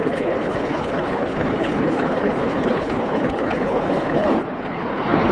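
Tidewater glacier calving: a continuous rumbling roar of ice collapsing into the sea. After a break about four and a half seconds in, the roar of a second fall swells louder.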